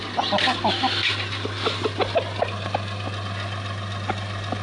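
Rooster clucking softly in a few short, quiet calls during the first couple of seconds, then going faint.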